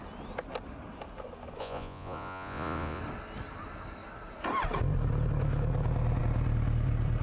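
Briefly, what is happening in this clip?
Kawasaki Z900RS inline-four motorcycle engine heard from the rider's helmet.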